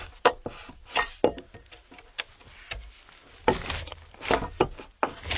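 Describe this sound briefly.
Steel crowbar (nail puller) prying wooden roof poles loose from a log frame: irregular knocks and cracks of wood and metal, some sharp and loud, throughout.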